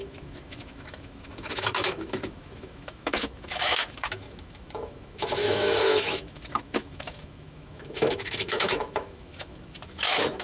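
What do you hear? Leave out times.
Small plastic storage bins being handled and set on wooden shelves: scattered, irregular clicks and clattering knocks.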